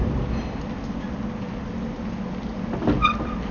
"Winter high noon with Des pas sur la neige and final plane in the time of COVID19": soundscape.
Chapter CL of Ascolto il tuo cuore, città. I listen to your heart, city
Monday December 28th 2020. Fixed position on an internal terrace at San Salvario district Turin, more then six weeks of new restrictive disposition due to the epidemic of COVID19.
Start at 11:44 a.m. end at 00:21 p.m. duration of recording 40’53”